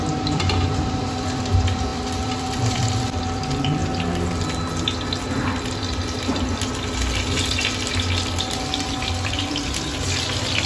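Hot oil sizzling and crackling in a granite-coated kadai as turmeric-coated brinjal slices are laid in one by one. The crackle gets busier and a little louder in the last few seconds.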